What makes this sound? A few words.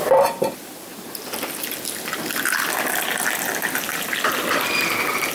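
pouring liquid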